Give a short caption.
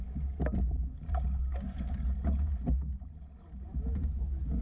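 Low, uneven rumble of wind and water around a small inflatable boat, buffeting the camera's microphone, with scattered knocks and splashes as a fish is played alongside the hull.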